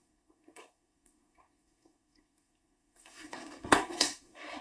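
A person taking a drink: mostly quiet at first, then about three seconds in a run of sips and swallows with wet liquid sounds and two sharp clicks.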